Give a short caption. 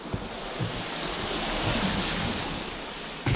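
Seawater sloshing and lapping in a sea cave around an inflatable dinghy.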